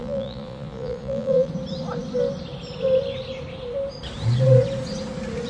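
Forest ambience of birds chirping and calling, with a short low growl about four seconds in.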